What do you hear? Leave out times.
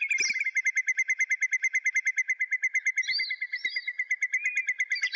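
Lure-call recording of curlews (gajahan) played loud and looped.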